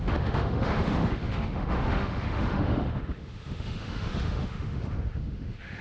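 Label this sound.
wind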